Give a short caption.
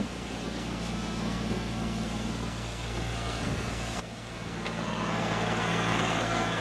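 An engine running steadily.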